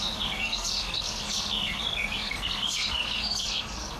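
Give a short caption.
Small songbirds chirping and singing, many short high notes overlapping with no break. A faint low rumble sits underneath.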